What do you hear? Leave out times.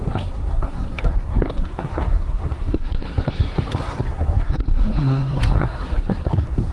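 Small waves slapping against the hull of an inflatable PVC boat, making irregular short knocks and splashes over a steady wind rumble on the microphone.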